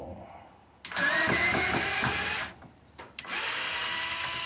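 Makita pen-type cordless drill driver running in two bursts of about a second and a half each, its bit working into a wooden board; the motor pitch rises briefly as the first burst starts.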